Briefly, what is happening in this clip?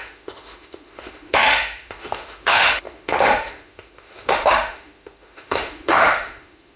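A knife cutting a bar of white chocolate on a wooden cutting board.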